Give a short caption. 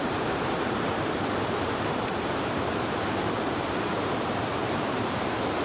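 Steady rush of running water, with a few faint clicks over it.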